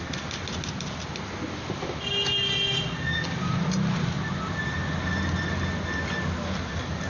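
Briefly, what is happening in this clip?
Steady rumble of road traffic with two short horn toots.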